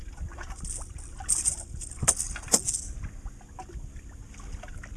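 Wind rumbling on the microphone in a small boat on choppy water, with water lapping and a high hiss. Two sharp knocks a little over two seconds in, about half a second apart.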